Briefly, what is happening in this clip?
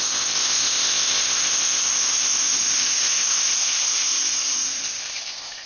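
Makita 850-watt angle grinder with a thin cutting disc slicing through the steel wall of a propane gas bottle, loud and steady.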